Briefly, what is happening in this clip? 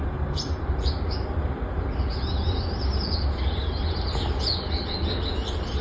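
Splendid parakeets twittering.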